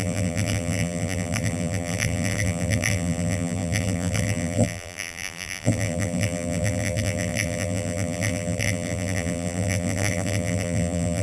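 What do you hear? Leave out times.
Electric thruster motors of a home-built ROV running underwater, a steady hum with a thin high whine.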